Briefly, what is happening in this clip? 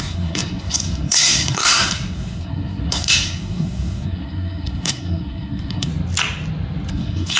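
Sharp clicks and snaps from a plastic slime tub being opened and fingers poking and pulling at the slime.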